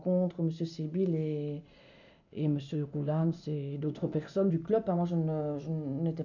Mont-Saint-Guibert, Belgique - Fort Saint-Héribert
Fragment of an interview of Françoise Legros. Her father bought a forest and he acquired almost unexpectedly a massive undeground fortification. She explains what the foundation do, in aim to renovate this old place.